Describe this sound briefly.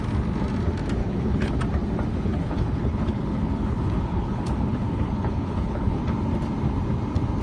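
Candy Smart Touch tumble dryer running a load of bedding and towels, a steady whoosh and hum of motor, fan and turning drum, with occasional faint clicks.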